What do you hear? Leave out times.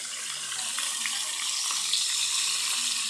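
Seasoned meat pieces sizzling as they fry in hot oil in a frying pan.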